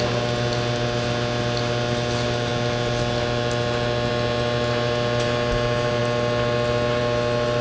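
Steady electrical mains hum: an unchanging low buzz with a stack of even overtones.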